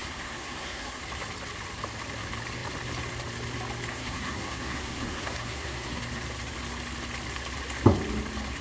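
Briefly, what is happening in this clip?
Steady splashing of water pouring from a culvert pipe into a stream.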